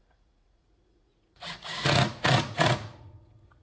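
Cordless drill driving a screw to fix a hinge onto the wooden rack, run in three quick surges over about a second and a half.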